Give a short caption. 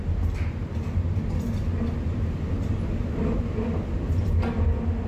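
UP Express diesel multiple-unit train heard from inside the passenger car: a steady low rumble of the train running along the track, with occasional sharp clicks.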